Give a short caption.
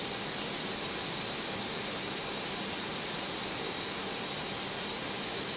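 Steady flight-deck noise of a jet airliner in flight.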